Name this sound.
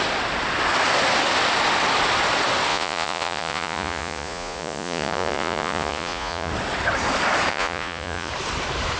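ocean waves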